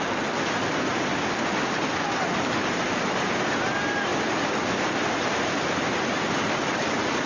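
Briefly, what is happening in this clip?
Steady rushing of a grade 4 whitewater rapid on the Ganges, big breaking standing waves churning without a break.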